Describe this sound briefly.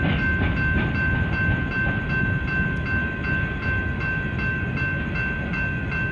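Loaded coal train cars rolling past at close range: a continuous heavy rumble with wheel clatter over the rail joints. Over it.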